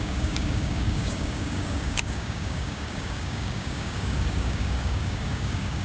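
Wind buffeting an action camera's microphone: a steady low rumble with a hiss over it. A couple of faint sharp clicks come in the first half.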